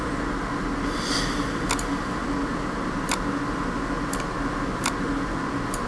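About five faint, sharp computer mouse clicks, spaced irregularly, over a steady low hum and hiss of room tone. A brief soft hiss comes between about one and one and a half seconds in.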